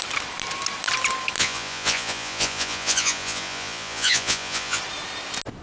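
Sharp metallic clicks from a socket wrench working the flywheel bolts, a couple a second at uneven spacing, stopping shortly before the end.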